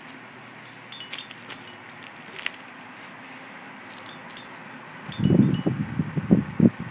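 Hanging toys on a baby play gym jingling and tinkling faintly as they are kicked and knocked. About five seconds in, a run of louder, irregular dull knocks and rustles starts.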